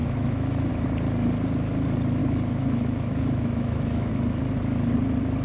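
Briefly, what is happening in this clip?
Outboard motor running steadily while pushing an inflatable boat along a calm river, a constant low hum.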